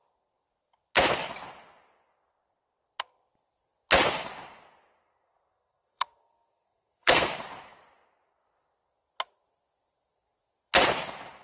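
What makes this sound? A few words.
rifle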